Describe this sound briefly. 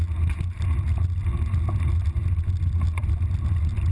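Steady low rumble of wind buffeting and vibration on a handlebar-mounted camera as a mountain bike is ridden over a dirt trail, with scattered knocks and rattles from bumps.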